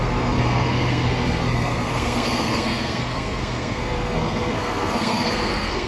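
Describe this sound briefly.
A CrossCountry Class 170 Turbostar diesel unit running into the platform, its engines and wheels rumbling.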